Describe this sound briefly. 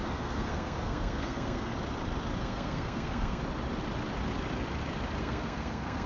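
Steady city street traffic noise.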